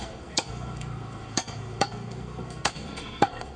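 Meat cleaver chopping goat meat and bone on a wooden log chopping block: about seven or eight sharp, irregularly spaced knocks, with a low steady hum underneath.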